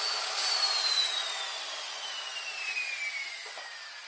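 Motor of a handheld power scraper whining, then switched off about half a second in and winding down, its pitch falling steadily as it coasts to a stop.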